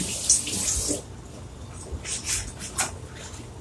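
Water running from a tap as hands are rinsed, shutting off about a second in, followed by a few faint short rustles and taps.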